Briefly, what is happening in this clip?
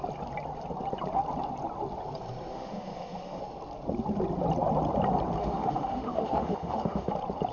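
Scuba diver breathing through a regulator underwater.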